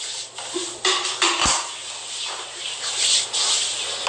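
A spoon scraping and clinking against a cereal bowl, with two dull thumps, about one and a half seconds in and near the end.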